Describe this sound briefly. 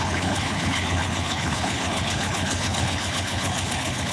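Diesel engines of a Norfolk Southern freight's lead locomotives, two GE C44-9Ws and an EMD SD70ACu, working as they approach and pass close by.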